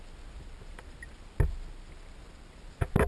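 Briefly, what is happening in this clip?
Irregular sharp knocks, about six of them.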